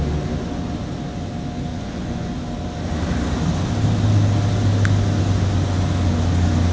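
GE B23-7 diesel-electric locomotive and its 12-cylinder diesel engine running as it approaches slowly, a low steady rumble that swells and grows louder about four seconds in.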